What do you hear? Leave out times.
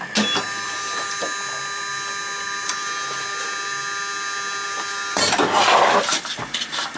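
Hardo shoe press clamping a shoe to mount the heel.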